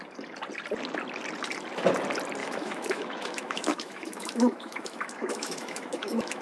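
Water trickling and splashing as it is poured from a plastic bottle into an open mouth and over the face, with small wet clicks and gurgles.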